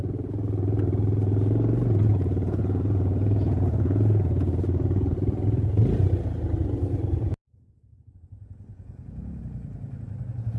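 Single-cylinder motorcycle engine running steadily at low speed, heard close up from the rider's helmet on a rough dirt trail. It cuts off abruptly about seven and a half seconds in, and then another motorcycle engine is heard faintly, growing louder as the bike approaches.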